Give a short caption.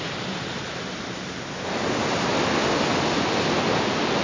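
Ocean surf.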